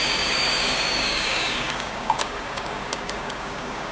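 Vape being drawn on: a steady airflow hiss with a high whistle through the dripper atomiser as the coil fires, ending about two seconds in. A few faint crackles and clicks follow.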